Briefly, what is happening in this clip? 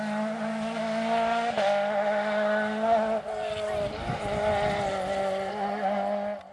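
Rally cars at full throttle on a tarmac stage, engines revving high and dropping in pitch at each gear change, in a run of short clips that cut from one car to the next.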